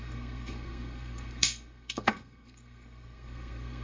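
Small metal clicks of hand pliers and orthodontic wire being handled: one sharp click about one and a half seconds in, then a quick run of three or four, over a low steady hum.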